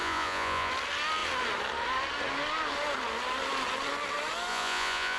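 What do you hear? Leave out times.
Wild Badger Power 40V brushless cordless chainsaw with a 16-inch bar cutting through a log, its motor whine wavering in pitch with the load.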